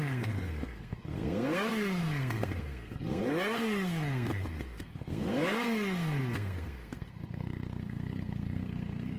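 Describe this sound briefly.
Yamaha XSR900's 847 cc inline-three engine revved in place through aftermarket LeoVince twin mufflers: five quick throttle blips, each rising sharply and falling back to idle.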